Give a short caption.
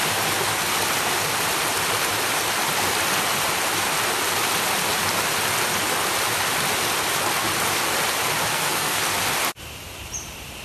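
Shallow creek water running over stones, a steady rushing.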